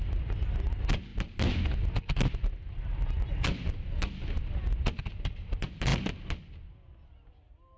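Aerial firework shells bursting in quick succession: a rapid series of loud bangs over a continuous low rumble, dying away near the end.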